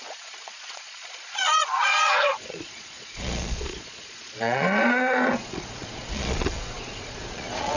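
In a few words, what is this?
goose, cow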